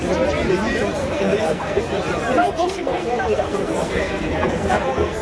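Speech: several people talking over one another, the words hard to make out on a poor-quality recording.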